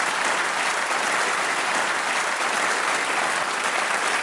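Studio audience applauding steadily, a dense sustained clapping welcoming the panellists.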